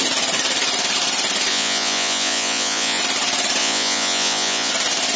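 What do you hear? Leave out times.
Engine-driven circular sawmill running: the engine drones steadily while the large circular blade rips a timber beam.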